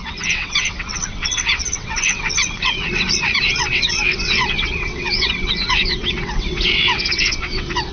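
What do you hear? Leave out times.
Many birds calling at once, a busy chorus of short chirps and whistled notes, with a steady lower drone beneath.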